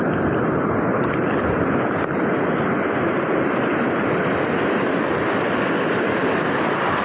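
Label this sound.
surf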